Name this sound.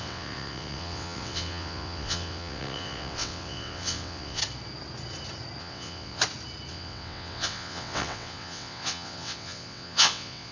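hoe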